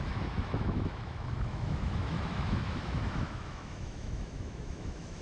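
Ocean surf breaking and washing over lava rocks, with wind buffeting the microphone in a gusty low rumble. The hiss of the surf wash eases about three and a half seconds in.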